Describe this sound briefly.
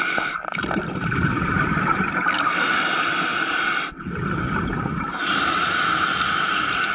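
A diver breathing steadily through the mouthpiece, heard underwater.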